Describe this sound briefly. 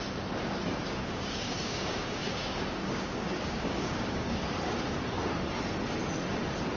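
Fully loaded container flat wagons of a freight train rolling past at close range: a steady rumble of wheels on rail, with scattered clicks over the rail joints.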